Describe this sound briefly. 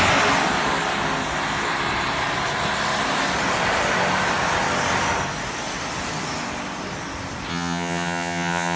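Steady vehicle-like noise: a low hum under a broad hiss.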